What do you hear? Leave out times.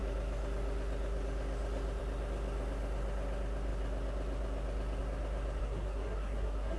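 John Deere tractor's diesel engine running steadily at low revs.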